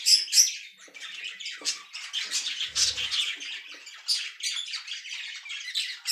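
Budgerigars chirping and squawking in many short, high calls, loudest near the start, with a brief low bump about two and a half seconds in.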